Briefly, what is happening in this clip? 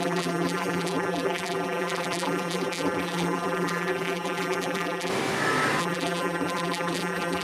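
CNC milling machine cutting bevel gear teeth with an end mill: the spindle and cut make a steady hiss over a constant hum-like tone.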